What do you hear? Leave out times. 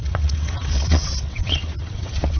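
Outdoor ambience.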